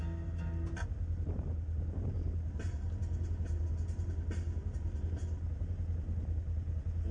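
Off-road vehicle's engine idling with a steady low rumble while parked. A few light clicks come through around the middle.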